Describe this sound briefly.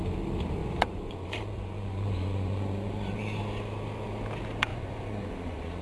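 Car engine and tyre noise on a wet highway, heard from inside the cabin as a steady low drone.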